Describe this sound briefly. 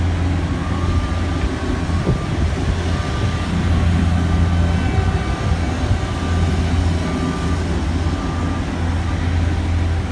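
Diesel engines of a Cat asphalt paver and the dump truck feeding it running steadily.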